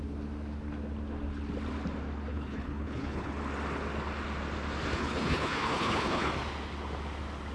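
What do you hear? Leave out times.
Sea surf breaking and washing up a sandy beach, coming in slow swells.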